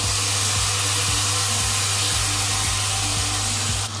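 Chopped tomatoes and onions sizzling in hot oil in a non-stick kadhai: a loud, steady frying hiss.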